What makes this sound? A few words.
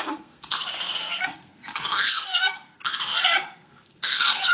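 laughter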